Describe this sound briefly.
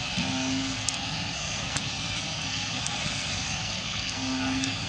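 Steady outdoor background drone.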